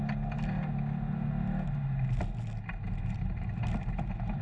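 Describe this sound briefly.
Rally car engine heard from inside the cabin, revving hard and dropping back again and again through the gears on a gravel-and-tarmac stage, with scattered sharp ticks of gravel striking the car.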